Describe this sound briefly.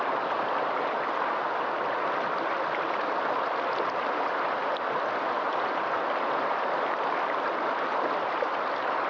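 River water rushing over rocks in fast, high, muddy rapids: a steady, unbroken rush of flowing water.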